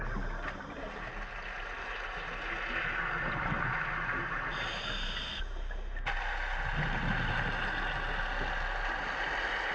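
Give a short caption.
Scuba diver breathing through a regulator underwater: long stretches of steady hiss broken by several short bursts of bubbling.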